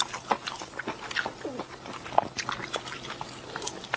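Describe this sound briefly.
Close-miked eating: a person biting and chewing food taken off skewers, a dense run of small wet clicks and crunches.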